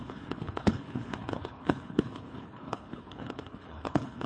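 Aerial fireworks display: sharp bangs and pops from bursting shells in quick, irregular succession, with a few louder booms standing out.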